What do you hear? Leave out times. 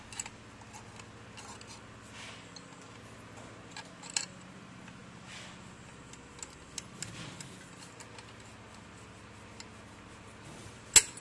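Metal parts clinking and tapping against a power tiller's cast gearbox housing as the clutch lever and fork are fitted by hand: scattered light clicks.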